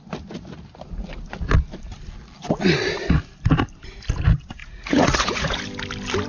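A golden perch being released into shallow lake water from the rocks: water sloshing and splashing as the fish goes in and swims off, with two longer splashes about three and five seconds in. Knocks and scuffs on the rocks, the loudest a sharp knock under two seconds in.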